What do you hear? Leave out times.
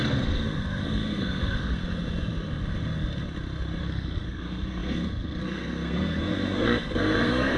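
Motocross bike engine running under the rider, revving up and easing off again and again as it is ridden along a dirt track, with several strong surges of throttle.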